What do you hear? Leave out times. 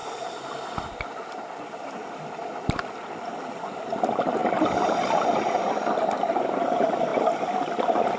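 Scuba diver breathing through a regulator.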